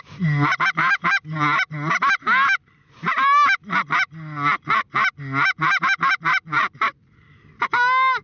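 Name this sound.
goose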